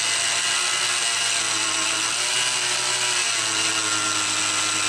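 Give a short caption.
Harbor Freight angle grinder with a cutoff wheel cutting through 3/16-inch steel.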